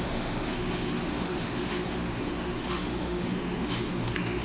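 A cricket trilling at one high pitch in stretches of about half a second to a second with short breaks between, over a faint low hum.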